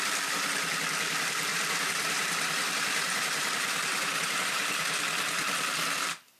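Battery-powered Sew Cool toy sewing machine running, its small motor driving the felting needles in a steady fast chatter as they punch through layered felt to mat it together without thread. It stops suddenly near the end.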